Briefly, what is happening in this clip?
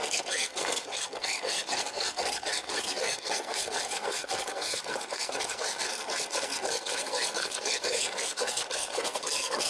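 Electric Axial RC rock crawler's motor and gears whining as it drives, with a rapid fine ticking in the whine.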